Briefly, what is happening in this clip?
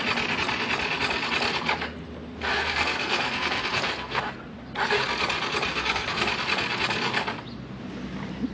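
Motor scooter riding through a flooded, muddy road, its wheels churning and spraying the brown water.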